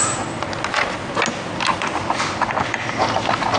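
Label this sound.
mechanical keyboard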